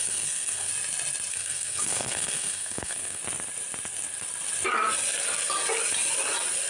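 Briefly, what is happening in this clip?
Chopped onion and whole spices frying in hot oil in an aluminium pressure cooker, with a steady high sizzle. A few knocks come early.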